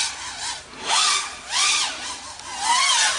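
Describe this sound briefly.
FPV racing drone's brushless motors and propellers whining.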